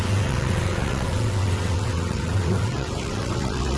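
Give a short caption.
Golf-cart taxi running through floodwater: a steady low drone from the cart, with water sloshing around the wheels.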